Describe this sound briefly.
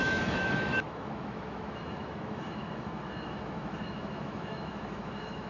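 Railroad cars of a passing train rolling by, wheels clattering on the rails with steady high wheel-squeal tones over the rumble.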